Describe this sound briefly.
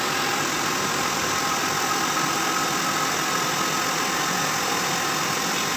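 Lathe spinning a flywheel while a belt-driven grinding spindle on the tool post grinds its face smooth: a steady mechanical whir and hiss.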